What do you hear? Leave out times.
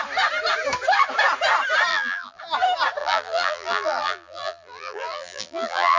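Onlookers laughing and snickering, with a little talk mixed in.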